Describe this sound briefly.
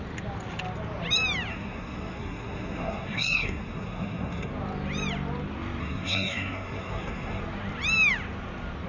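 Newborn kittens mewing.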